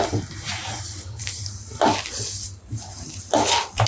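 Hands mixing semolina into wet palm-fruit pulp and jaggery in a steel bowl, making a rough dough. A soft, irregular squishing rustle runs through it, with a few louder strokes of the hands against the bowl, about one every second or two.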